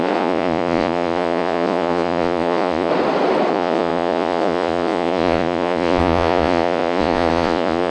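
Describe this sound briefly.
Steady rush of a mountain trout river, the Najerilla, flowing without a break.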